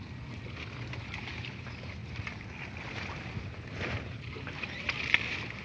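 Water hyacinth being handled from a small boat: leaves and stems rustle and crackle and water sloshes, with a louder crackle about four and a half seconds in. A steady high hiss runs underneath.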